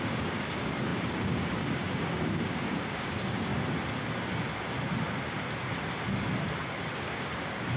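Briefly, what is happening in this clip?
Rain falling steadily.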